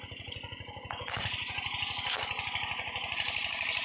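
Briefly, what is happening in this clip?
A motor running steadily with a rapid, even pulsing beat.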